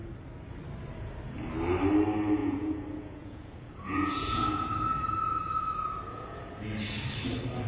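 A man's voice calling out in bursts, with a steady high tone held for about two seconds from about halfway through.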